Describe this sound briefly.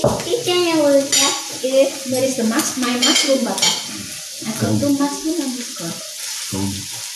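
Meat sizzling on the hot top plate of a tabletop raclette grill, a steady high hiss. There are a few sharp clicks as tongs and chopsticks turn the pieces on the plate.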